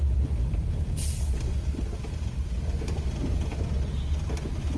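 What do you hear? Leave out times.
In-cabin sound of a Maruti Suzuki Gypsy King driving on a wet road in rain.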